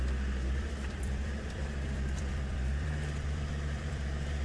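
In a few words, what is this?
car engine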